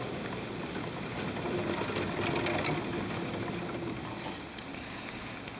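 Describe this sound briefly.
Single-seat chairlift machinery running.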